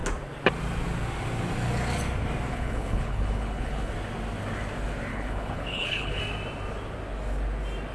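A steady low background rumble, with two sharp clicks close together near the start and a short, high-pitched call about six seconds in.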